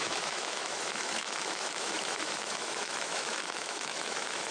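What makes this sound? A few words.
rain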